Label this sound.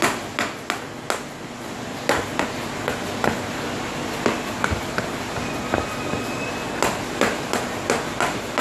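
hand patting dough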